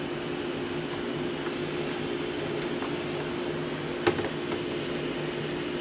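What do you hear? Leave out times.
MacBook Pro's cooling fans whirring steadily at high speed, a constant hum with a faint hiss, the machine still hot from a stress-test load.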